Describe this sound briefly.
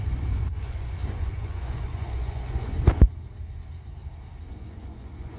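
Hyundai dump truck diesel engines running with a steady low rumble, one truck working as its tipper body is raised to dump dirt.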